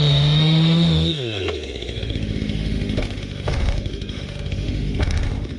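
Stihl two-stroke chainsaw running at full throttle in a cut, then dropping to idle about a second in. It idles on while cut rounds of wood are lifted off the log, with a few sharp knocks of wood.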